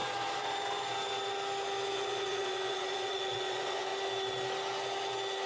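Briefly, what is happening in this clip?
Electric hand mixer running steadily at speed, its beaters whisking egg yolks and sugar in a plastic bowl, with a steady motor whine.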